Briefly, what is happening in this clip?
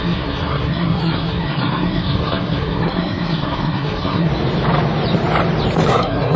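A cantering horse's hoofbeats on sand arena footing.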